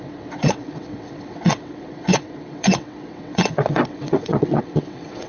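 Battery spot welder firing nickel-strip welds onto 18650 lithium-ion cells: a series of sharp snaps, roughly one a second, followed by a quicker run of smaller clicks. A faint steady hum runs underneath.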